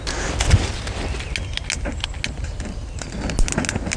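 A few sharp, scattered clicks and crackles as dry straw and kindling are lit with a hand lighter, with one louder snap near the end.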